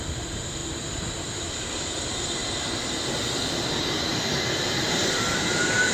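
Wuppertal Schwebebahn suspended railway car passing overhead: steel wheels running on its single rail, with an electric motor whine. The noise builds steadily, and a whine rising in pitch comes in about two thirds of the way through as the car gathers speed.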